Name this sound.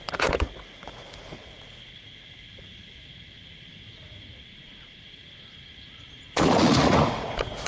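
rifle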